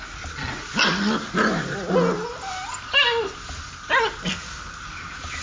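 Puppies whimpering and yipping in about five short calls that slide up and down in pitch, over a steady high-pitched hum. A low drone starts near the end.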